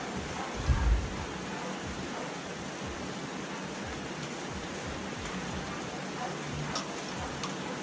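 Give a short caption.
Steady hiss of rain. A few light clicks and knocks from a side mirror being fitted to a scooter handlebar.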